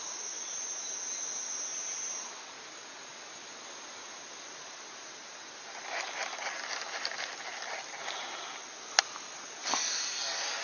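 Steady high-pitched chorus of insects, with brief rustling and two sharp clicks about three seconds apart in the second half.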